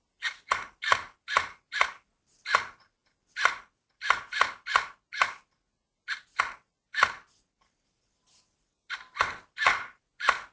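Airsoft guns firing single shots at close range: a long, irregular run of sharp cracks, two or three a second, pausing briefly about seven and a half seconds in.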